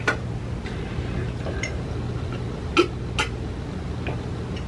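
A few short clicks and knocks from a drinking glass being picked up and tipped to drink, over a low steady hum.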